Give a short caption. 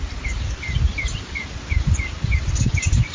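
Outdoor rural ambience.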